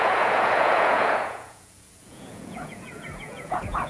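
Boxing-arena crowd noise, a loud steady hubbub that fades out about one and a half seconds in; then a much quieter stretch with a few faint high chirps.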